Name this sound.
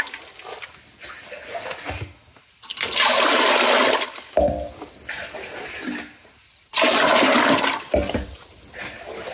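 water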